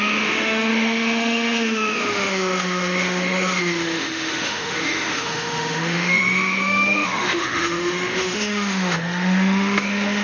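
Electric juicer motor running steadily as celery stalks are fed in and crushed, its pitch sagging and recovering a few times as the motor takes the load.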